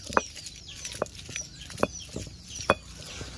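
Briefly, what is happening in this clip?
Chicken clucking.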